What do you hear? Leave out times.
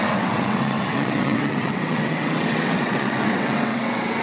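Universal bullnose edging machine running steadily, its grinding-head motors humming under a continuous spray of coolant water.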